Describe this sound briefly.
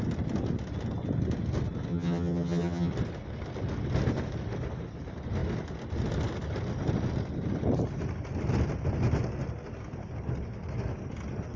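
Wind buffeting a phone microphone: a low rumbling rush that rises and falls in irregular gusts.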